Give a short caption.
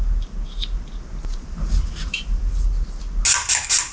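Light clicks and taps of small brake caliper parts being handled by hand.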